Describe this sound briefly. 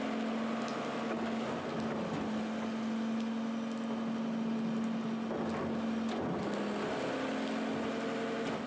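Rear-loading garbage truck's diesel engine held at raised revs to drive the packer, with crunching and knocking of trash and carts being loaded.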